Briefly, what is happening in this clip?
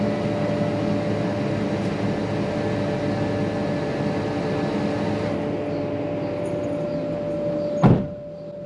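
2006 Chevrolet Silverado 1500 pickup running steadily as it is driven up onto ramps.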